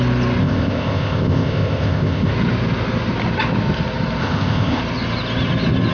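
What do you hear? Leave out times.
Manitou MLT 840 telehandler's 115 hp diesel engine running steadily as the machine drives across the field.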